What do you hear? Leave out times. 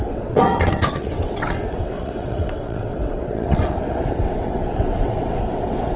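Steady low roar of a cooking flame turned up high under a pot of boiling curry.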